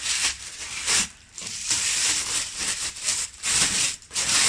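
Packaging rustling and tearing as items are unwrapped by hand, in a run of uneven surges that grow loudest near the end.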